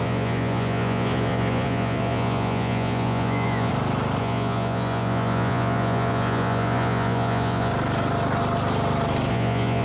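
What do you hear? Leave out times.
Riding lawn mower engine running steadily under way, an even drone throughout.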